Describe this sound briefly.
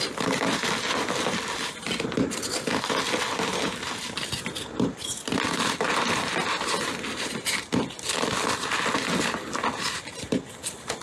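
Glitter-coated gym chalk blocks being broken and crushed by hand: dry crunching and crumbling, with sharp cracks as chunks snap apart.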